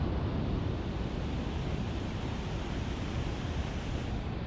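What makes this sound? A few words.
waterfall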